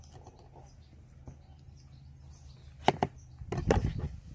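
Kitchen knife cutting through an aubergine onto a wooden chopping board: two sharp knocks about three seconds in, then a short run of chops near the end.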